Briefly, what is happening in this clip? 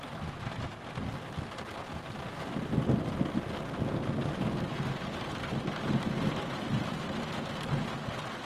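Steady rain on a roof window.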